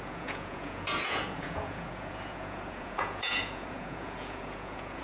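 Metal kitchenware clinking: a few sharp knocks, one about a second in and two close together a little after three seconds, over a faint steady background.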